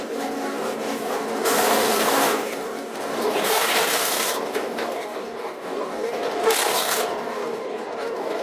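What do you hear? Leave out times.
Red Dragon RP-120 wood chunker, an electric motor turning knife shafts with eight knives each, running steadily.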